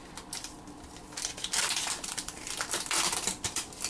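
Hockey card pack wrapper crinkling and rustling as a pack and its cards are handled, with louder crackles about two seconds in and again about three seconds in.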